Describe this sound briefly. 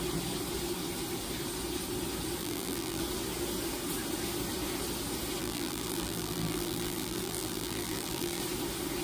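Shower running steadily behind a glass door, a constant rush of water spray.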